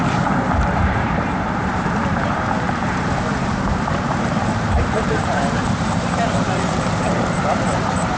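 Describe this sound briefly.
Background chatter of people talking over steady outdoor noise.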